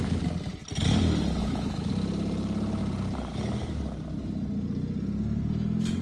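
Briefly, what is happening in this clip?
Motorcycle engine revving as the bike pulls away.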